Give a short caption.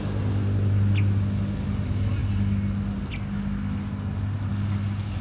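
A steady low machine hum runs throughout.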